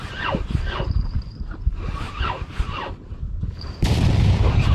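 Birds calling: a run of short calls, each falling sharply in pitch, about two a second. About four seconds in, a sudden loud rushing noise sets in.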